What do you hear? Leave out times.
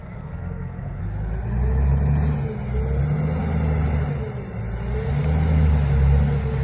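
Peterbilt 379 semi tractor's diesel engine pulling a lowboy trailer loaded with a bulldozer.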